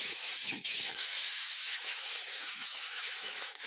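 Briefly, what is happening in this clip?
Pieces of styrofoam (isomo) rubbed against each other: a continuous scratchy, hissing rub made of many quick rasps.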